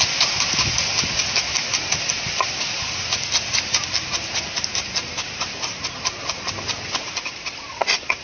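Cleaver chopping garlic cloves on a round wooden chopping block: a quick run of light knocks, with a few sharper chops about two seconds in and near the end.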